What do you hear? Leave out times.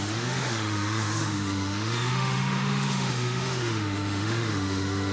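Petrol brush cutter (grass trimmer) engine running, its pitch rising and falling over and over as it revs while cutting grass.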